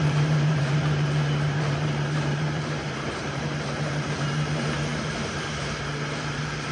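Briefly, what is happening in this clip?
A machine running with a loud, steady hum.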